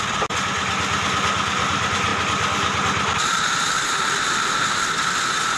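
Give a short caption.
Band saw running with a steady high-pitched whine while its blade cuts short blocks of wood.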